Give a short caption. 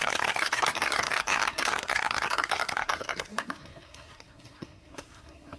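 Small seated audience applauding.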